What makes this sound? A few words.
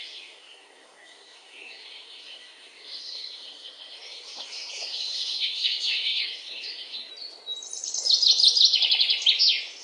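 bird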